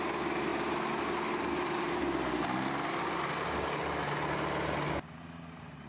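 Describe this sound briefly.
GAZ-66 truck engine working hard through deep mud.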